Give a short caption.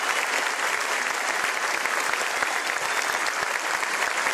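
A large concert-hall audience applauding steadily and without a break.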